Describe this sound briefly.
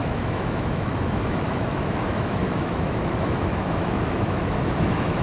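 Steady rushing noise of ocean surf and breaking waves, mixed with wind on the microphone, even in level throughout.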